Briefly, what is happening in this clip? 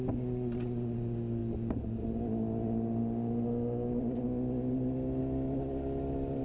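BMW S1000RR inline-four engine and exhaust under way.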